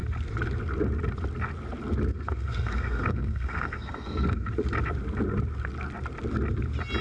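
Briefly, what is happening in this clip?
Wind buffeting the microphone and water rushing along a rowing boat's hull.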